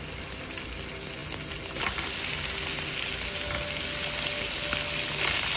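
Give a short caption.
Raw shrimp being dropped into a pan of garlic sautéing in olive oil, the sizzling growing louder as more shrimp go in, with occasional light taps as they land.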